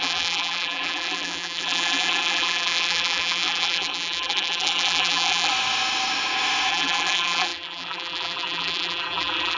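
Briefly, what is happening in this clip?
Belt grinder grinding the outline of a thin steel knife blank pressed edge-on against the running abrasive belt. The steady rasp of steel on the belt sits over the grinder's whine, and it eases off a few times when the blade is lifted away.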